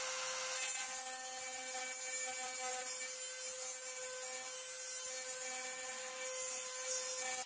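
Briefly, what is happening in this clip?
Handheld rotary tool running against the rusty sheet metal of an old toy piano, its steady motor whine mixed with scraping as the bit works the metal.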